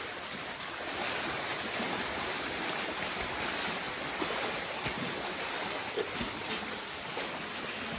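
Water splashing and churning as a crowd of sea lions thrash about in a pool: a steady rushing wash broken by a few sharp splashes.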